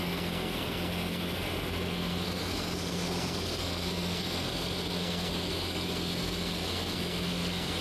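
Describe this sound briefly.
Ferry engines running at cruising speed over the rush of the wake and wind, the hum pulsing in a slow, even beat.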